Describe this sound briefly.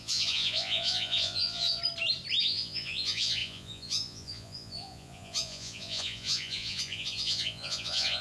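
Many small birds chirping in dense, high-pitched bursts that swell and fade in waves.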